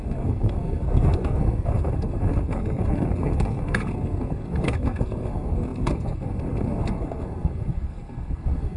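Wind rumbling on the microphone on an open river kayak, a steady low rough noise, with a few sharp clicks through the middle.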